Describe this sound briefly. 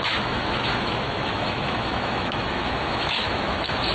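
Footsteps: a few soft scuffs over a steady hiss.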